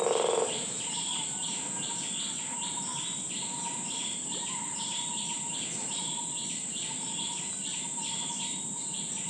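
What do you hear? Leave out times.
Streak-breasted woodpecker drumming on a tree trunk.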